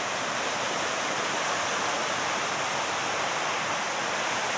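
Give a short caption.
Rushing water of a rocky stream and waterfall cascading over boulders, a steady hiss that grows louder as the waterfall is approached.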